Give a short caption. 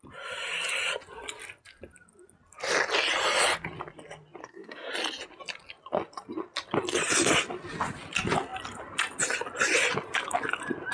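Close-miked chewing of handfuls of rice and cooked silkworm larvae, with crunches and mouth clicks in irregular bursts separated by short pauses.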